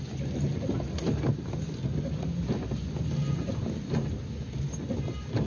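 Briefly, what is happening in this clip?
Car engine and road noise heard from inside the cabin while driving, a steady low hum with a few short knocks and rattles.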